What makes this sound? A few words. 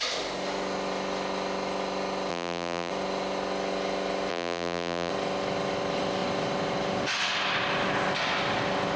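laminating machine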